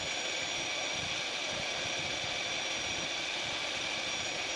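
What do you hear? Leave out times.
March magnetic drill's 1400-watt motor running at its high-speed setting while a 38 mm annular cutter bores steadily through 28 mm steel plate with coolant: a steady, high-pitched whine over the grind of the cut.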